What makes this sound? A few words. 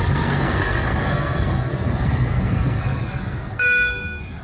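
crossing bell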